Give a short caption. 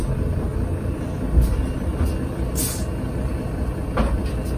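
Mercedes-Benz Citaro city bus's diesel engine running at a low steady rumble, heard from inside the cabin at the rear.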